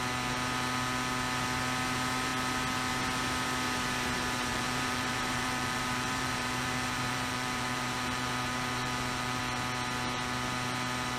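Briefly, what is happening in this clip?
Onboard sound of a DLE 60 two-stroke gasoline engine driving a VTOL drone in cruise flight, a steady drone heard on the airframe's camera.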